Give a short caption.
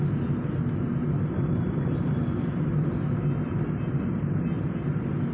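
Car interior while driving: a steady engine and road rumble.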